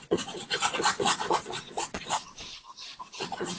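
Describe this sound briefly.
Sweet potato being grated on a stainless-steel box grater.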